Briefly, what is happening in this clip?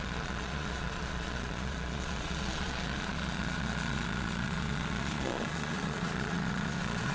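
An engine idling steadily throughout.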